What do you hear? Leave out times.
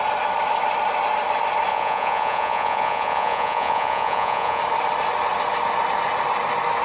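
Model freight train rolling past on the layout: a steady clatter of the cars' wheels on the rails, with little low rumble.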